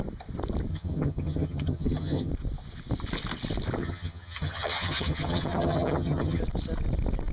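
Water splashing as a stingray thrashes while it is scooped into a landing net beside a boat, loudest around the middle, over a steady rumble of wind on the microphone.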